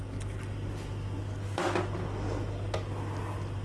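A small bowl set down with one sharp clink about two seconds in, and a fainter tick a second later, over a steady low hum.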